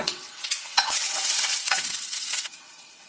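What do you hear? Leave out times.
Kitchen clatter of dishes and utensils, scattered knocks and clicks.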